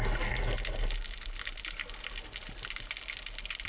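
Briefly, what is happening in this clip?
Underwater ambience over a rocky reef: a steady crackle of many small, irregular clicks.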